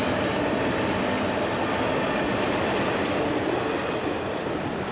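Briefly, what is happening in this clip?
Train passing: a continuous rolling rumble and rattle of cars on track.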